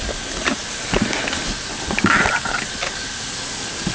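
Scattered light clicks and knocks of objects being handled, with a brief rustle a little over two seconds in.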